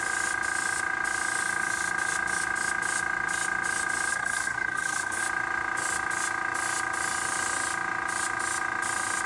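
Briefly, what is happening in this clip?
An airbrush spraying paint in many short on-off bursts of hiss as the trigger is worked. Under it runs the steady, constant-pitched whine of the airbrush compressor.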